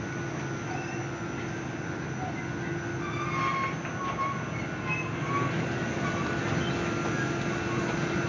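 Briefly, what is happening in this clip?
Belt conveyor running: a steady mechanical hum with a low steady tone, and short high squeaks coming and going over it.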